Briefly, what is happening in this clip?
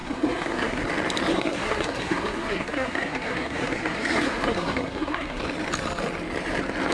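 Bicycle riding heard from a chest-mounted camera: steady rolling noise with many small rattles and clicks.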